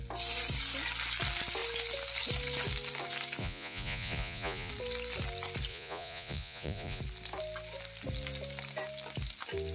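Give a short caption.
Garlic, sliced onion and green chillies sizzling in hot mustard oil in a kadhai, with a metal spatula scraping and clicking against the pan as it stirs.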